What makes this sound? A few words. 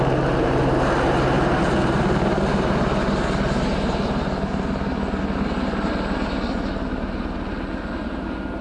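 engine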